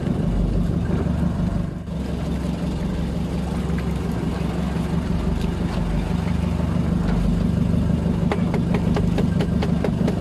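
Small fishing boat's engine idling steadily with a constant low hum. A run of sharp clicks and knocks comes about seven and a half to nine and a half seconds in.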